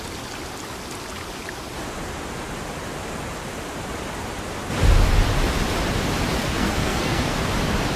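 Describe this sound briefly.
Waterfall: water pouring over a cascade, a steady rush.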